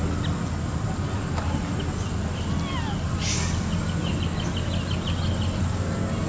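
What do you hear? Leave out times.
Outdoor ambience.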